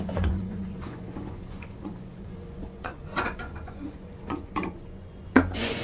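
A spatula stirring chicken curry in a metal kadai, clinking and scraping against the pan in scattered knocks, over a steady low hum. Near the end comes a sharp clack and a short scrape as the spatula is laid down in the pan.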